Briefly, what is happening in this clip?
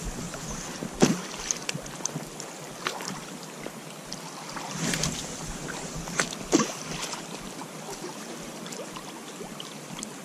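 Swift river current rushing steadily past a gravel bank, with wind buffeting the microphone. Several short knocks and rustles come through.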